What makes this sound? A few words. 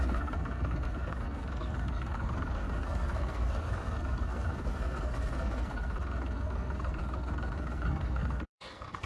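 engine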